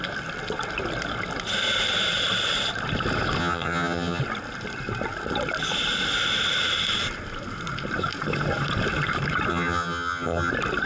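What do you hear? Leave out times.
Scuba diver breathing through a regulator underwater, heard through a camera housing.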